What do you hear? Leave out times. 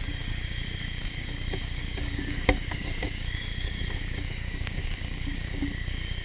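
High-pitched electric whine of a Blade mCX Tandem Rescue micro tandem-rotor RC helicopter's motors and rotors as it flies, the pitch dipping and rising with throttle.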